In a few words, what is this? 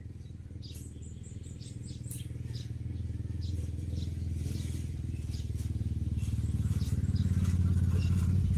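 brush cutter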